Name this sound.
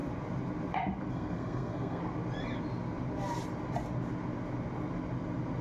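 rolling pin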